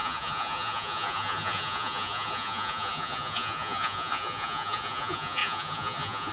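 Batter-coated chicken lollipops deep-frying in hot oil in a kadai over a low flame: a steady sizzle with small scattered crackles and pops.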